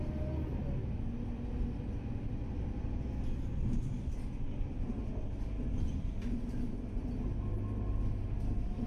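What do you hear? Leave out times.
Inside a Scania K230UB bus under way: the rear engine and ZF Ecomat automatic gearbox running steadily, with a faint whine that shifts in pitch, under road noise.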